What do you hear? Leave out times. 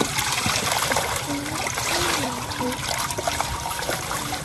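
Water trickling steadily, with light splashing as hands rub and rinse leafy vegetables in a plastic basin of water.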